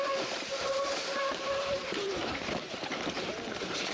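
Mountain bike descending a rough trail: tyres rumbling over gravel and the bike rattling with frequent knocks. The brakes squeal on and off in the first two seconds, then stop.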